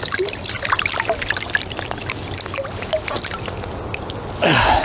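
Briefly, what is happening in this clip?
Water trickling and dripping, with small clicks and taps as a freshly landed brown trout is handled and a jerkbait is worked out of its mouth.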